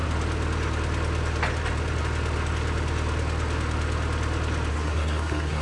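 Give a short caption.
John Deere 310SE backhoe's diesel engine running steadily at low revs.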